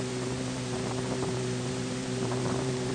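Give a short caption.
Steady electrical mains hum, a stack of low steady tones, with light hiss, slowly growing louder. It is the background noise of a crude film-to-video transfer of silent 8mm footage.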